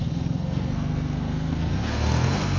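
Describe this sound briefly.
Small ATV four-wheeler engine running and revving while riding through mud, its pitch rising and falling.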